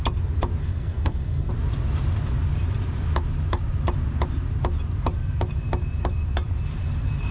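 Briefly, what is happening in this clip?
Cleaver chopping roast pork on a thick round wooden chopping block.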